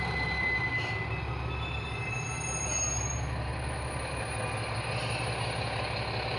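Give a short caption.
KiHa 101 diesel railcar pulling into a station and stopping.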